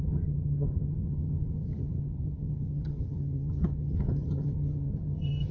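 Low, steady rumble of engine and road noise inside a car's cabin while driving slowly. A single sharp knock about four seconds in and a short high beep about a second and a half later.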